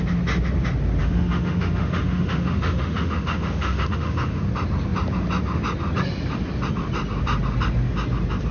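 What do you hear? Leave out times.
German Shepherd dog panting rapidly and rhythmically with its mouth open and tongue out, cooling down after running.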